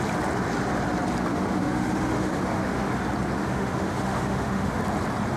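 Muddy floodwater rushing steadily down an eroded earth channel: a flash-flood mudflow after heavy rain.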